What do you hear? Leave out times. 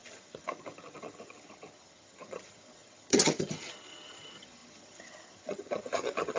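Fountain pen nib scratching across watercolor paper in several runs of quick, short strokes, with pauses between.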